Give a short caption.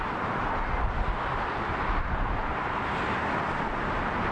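Jet engines of Boeing 777 airliners.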